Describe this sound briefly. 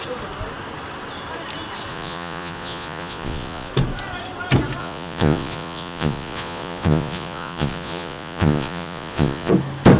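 Wet clay being slapped and packed by hand around paper-wrapped chickens for beggar's chicken.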